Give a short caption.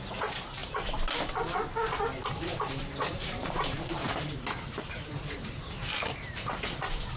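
Chickens clucking, over many short, sharp crackles and ticks from a wood fire catching in a brick stove.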